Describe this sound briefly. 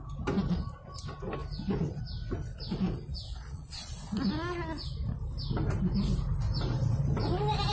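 Goats bleating, a doe with her newborn kids.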